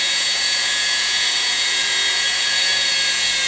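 Small electric motors and stacked twin rotors of a Sky Force Stunt Copter toy RC helicopter running in hover flight: a steady high-pitched whine with a buzz from the rotors.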